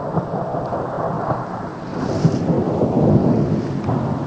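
Wind buffeting the microphone aboard a small sailboat under sail, a dense low rushing noise with water splashing past the hull. It grows a little louder about two seconds in.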